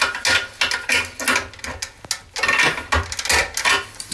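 A new plastic toilet fill valve being twisted and worked by hand inside the tank, giving a run of about ten irregular plastic clicks and knocks.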